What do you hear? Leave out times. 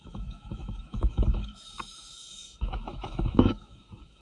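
Scuba regulator breathing underwater, sped up.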